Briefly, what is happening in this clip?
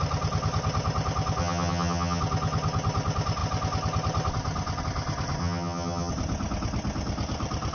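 Motor of an outrigger fishing boat running steadily with a fast, even chugging.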